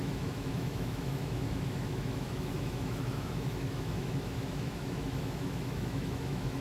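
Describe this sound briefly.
Steady low mechanical hum, even and unchanging, with its weight in the low range.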